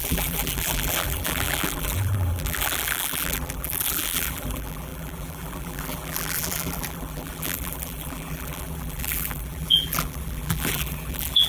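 Crisp lettuce leaves being broken apart and handled for cutting: crackling, rustling swishes in the first few seconds, then quieter handling with a few light clicks.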